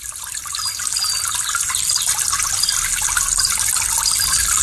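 Trickling, dripping water that fades in gradually out of silence, with many small ticks and a few short high plinks.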